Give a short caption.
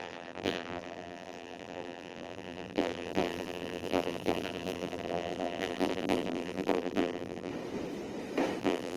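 Meitetsu electric train running along the platform.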